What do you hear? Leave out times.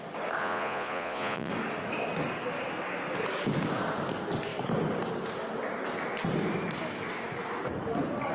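Table tennis rallies: a celluloid-type ball clicking in quick succession off bats and table, over voices echoing in a sports hall.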